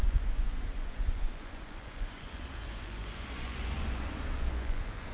Soundscapes > Urban
STeDe traffic 11.08 am
Recorded with zoom H1 essential
FieldRecording, Traffic, Padova